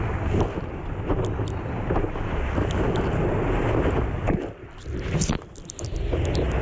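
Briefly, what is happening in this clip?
Loud rush of whitewater and wind buffeting a surfboard-mounted action camera as a surfer paddles into and rides a wave.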